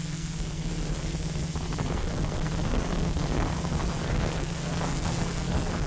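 Multirotor drone's electric motors and propellers humming steadily, picked up by the camera slung beneath it, with wind rushing over the microphone, louder in the middle.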